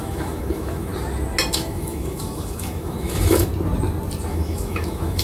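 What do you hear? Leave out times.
A metal spoon clinking against a ceramic plate a few times, faintly.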